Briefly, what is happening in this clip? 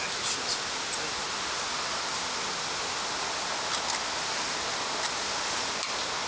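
Steady hiss of falling rain, with scattered light clicks and taps of hand tools as a car's air intake is unbolted.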